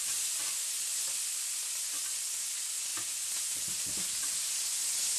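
Bacon pieces sizzling as they render their fat in a hot stainless-steel skillet: a steady hiss of frying. A few light knocks come through as the pieces are stirred in the pan.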